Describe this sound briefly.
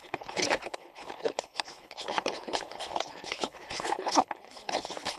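Indistinct voices of several people talking, mixed with scattered clicks and rustling close to the microphone.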